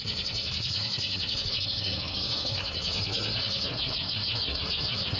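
Yellow domestic canary singing loudly: a long, fast trill of evenly repeated high notes that turns, near the end, into slower notes that each sweep downward.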